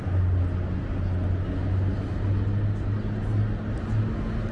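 Busy city street traffic noise, dominated by a steady low engine hum over an even wash of road noise.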